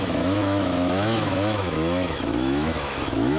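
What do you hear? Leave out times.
Enduro dirt bike engine revving up and down over and over as the throttle is worked on a rough trail.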